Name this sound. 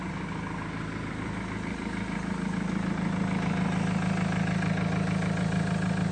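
diesel engine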